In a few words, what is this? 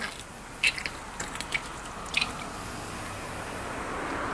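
steam injector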